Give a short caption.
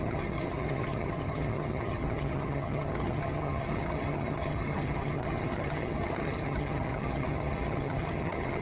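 Steady wind noise on the microphone and bicycle tyres rolling on pavement while riding, with a few faint ticks.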